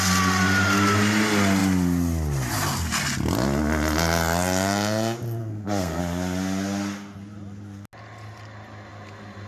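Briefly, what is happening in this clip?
Rally car engines driven hard on a stage, revving high and dropping back at each gear change: first a Peugeot 106 approaching.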